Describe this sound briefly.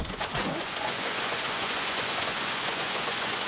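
Heavy rain pouring down in a loud, steady hiss.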